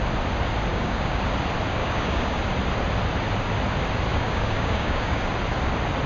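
Steady rushing background noise with a low rumble underneath, with no distinct calls, clucks or knocks.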